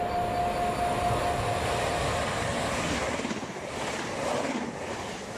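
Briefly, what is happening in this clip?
Heathrow Express Class 332 electric multiple unit approaching and running through the station.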